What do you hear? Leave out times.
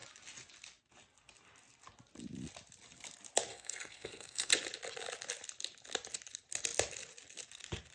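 Shiny gift-wrapping paper crinkling and tearing as a present is unwrapped by hand, in irregular sharp rustles.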